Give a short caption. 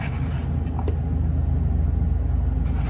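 A steady low machine hum with a few brief scrapes and rustles as a gloved hand arranges fruit on a plate on a steel counter.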